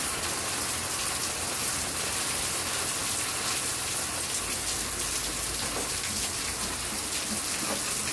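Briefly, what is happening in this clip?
Monsoon rain pouring down steadily, a dense, even hiss of countless drops striking the ground and nearby surfaces.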